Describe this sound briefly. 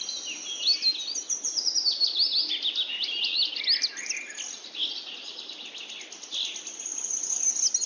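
Small birds chirping and singing.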